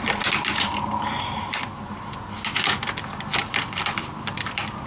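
Thin clear plastic snack container clicking and crackling as it is handled and pieces are picked out of it: irregular sharp clicks.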